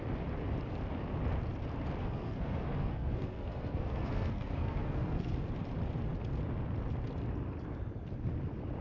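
Wind noise buffeting the microphone of a mountain bike's on-board camera during a fast downhill ride, mixed with the tyres running over dirt and gravel and the rattle of the bike.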